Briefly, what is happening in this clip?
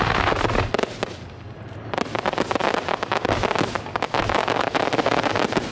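Aerial fireworks display: shells bursting in quick succession, many sharp bangs over a continuous crackle, with a few short lulls.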